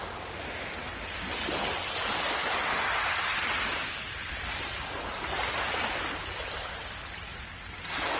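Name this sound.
waves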